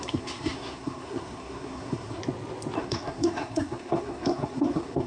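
A whisk stirring chocolate batter in a glass bowl, its wires clicking against the glass. The strokes are light at first. About halfway through they get louder and more regular, at about four taps a second, then stop shortly before the end.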